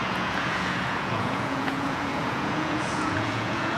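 Steady city street background noise: the hum of road traffic, with a faint low tone coming and going.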